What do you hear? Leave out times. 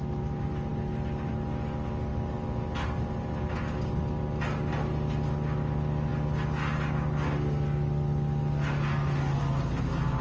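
Petrol engine of a towable wood chipper running steadily at working speed, with repeated bursts of cracking and crunching as branches are fed in and chipped.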